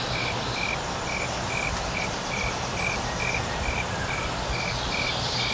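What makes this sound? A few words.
cricket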